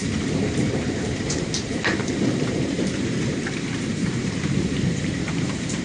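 Steady rain with a low rumble of thunder and scattered drips. A single sharp tick about one and a half seconds in is the loudest sound.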